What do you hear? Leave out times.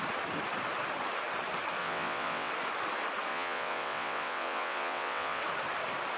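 Steady rushing of flowing stream water over shallows, an even hiss with no break.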